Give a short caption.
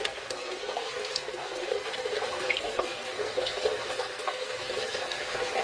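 Toilet tank refilling after a flush: a Fluidmaster 400A fill valve running with a steady rush and hiss of water into the open tank and bowl.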